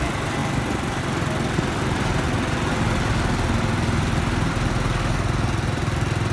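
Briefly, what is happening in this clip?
Honda Dream motorcycle's single-cylinder four-stroke engine running steadily while riding, with road and wind noise. The engine pitch shifts a few times as the speed changes.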